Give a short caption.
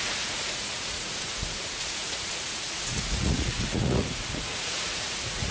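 Heavy thunderstorm rain pouring steadily, a dense hiss of rain on surfaces.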